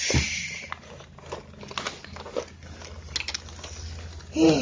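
Soft rustling and crinkling with scattered light clicks and knocks as toy trucks and die-cast cars are handled and pushed about on a play rug.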